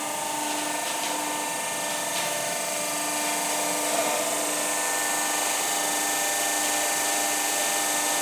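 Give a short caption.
Benson hydraulic guillotine's electric motor and hydraulic pump running steadily with a constant whine and hum.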